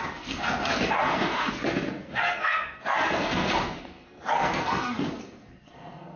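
A small dog barking angrily in a run of loud, harsh bursts, going quieter for the last second or so.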